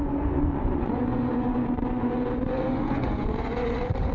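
Car engine accelerating: its pitch drops about a second in, climbs steadily, then drops again near the end, as at gear changes.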